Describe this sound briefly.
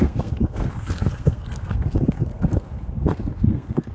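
Wind buffeting the microphone over the water sounds of paddling a two-person inflatable kayak.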